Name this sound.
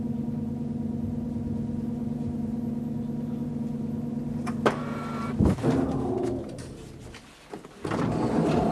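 elevator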